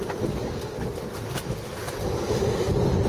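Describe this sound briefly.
Low rumbling wind and vehicle noise with no clear pitch.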